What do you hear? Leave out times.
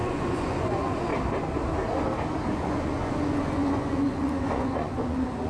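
Nankai 6300 series electric train running, heard from inside the front car: a steady rumble with a motor and gear whine that falls steadily in pitch as the train slows, and a few sharp clicks from the wheels over rail joints.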